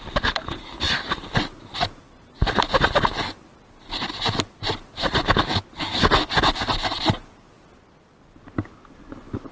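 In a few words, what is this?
wind noise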